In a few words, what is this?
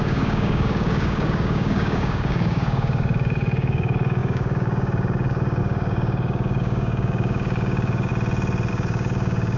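boat engine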